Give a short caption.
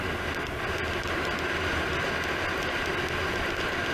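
Steady rush of wind over the camera and wheels rolling on asphalt, moving at speed down a paved road, with no breaks.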